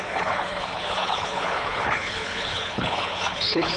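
Radio-controlled 2wd buggy running on an astroturf track: a steady, even motor and tyre noise with no sharp events.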